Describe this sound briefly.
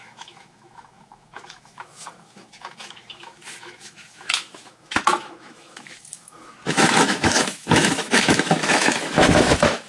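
Hands handling and cleaning an oil burner's cad cell: scattered small clicks and light rustles.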